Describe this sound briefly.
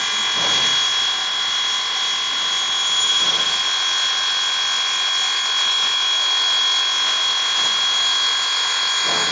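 Steam train running.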